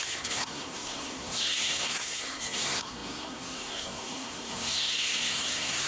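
Water from a garden hose hissing and spraying at the neck of a water balloon being filled to its limit. It comes in spells, with a few sharp clicks, the sharpest near the end.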